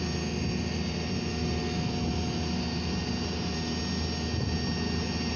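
Backhoe engine running steadily under load as it holds and swings a suspended load, with a steady high-pitched whine over the engine hum.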